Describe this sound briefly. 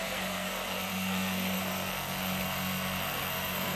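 Electric jigsaw running, its blade sawing through a wooden board.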